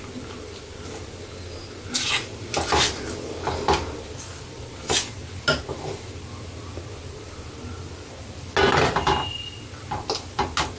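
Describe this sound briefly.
Silicone spatula stirring thick sauce in a nonstick frying pan, scraping and knocking against the pan in scattered soft clicks and scrapes.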